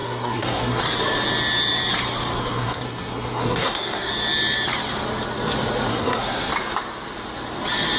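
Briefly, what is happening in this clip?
Double-colour banana-type PU pouring machine running.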